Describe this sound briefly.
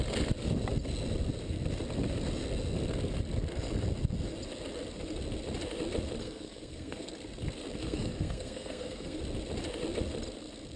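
Mountain bike riding fast down a dirt trail: a constant low rumble of tyres over rough ground, with the bike rattling and clattering and wind buffeting the microphone.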